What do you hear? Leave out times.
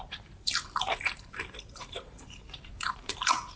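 Close-miked mouth sounds of biting and chewing garlic butter prawns.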